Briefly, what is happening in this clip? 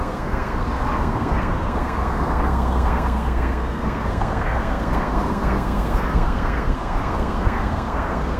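Steady road traffic on an elevated roadway: cars passing close by.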